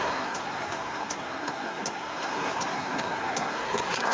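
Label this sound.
truck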